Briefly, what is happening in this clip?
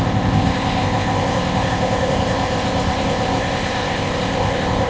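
Shantui crawler bulldozer's diesel engine running steadily while it pushes dirt.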